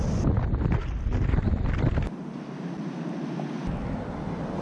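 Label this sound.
wind noise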